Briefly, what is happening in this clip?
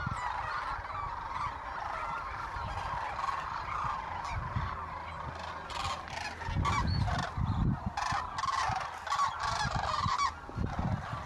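Flocks of large waterbirds calling in flight, a dense, continuous honking chorus.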